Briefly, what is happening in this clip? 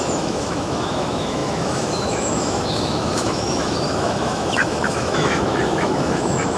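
Mallard ducks quacking, with small birds giving short high chirps over a steady outdoor hiss.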